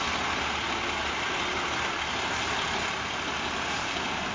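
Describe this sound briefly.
Aerial ladder fire truck's diesel engine running steadily at low speed as the truck slowly backs into its station bay.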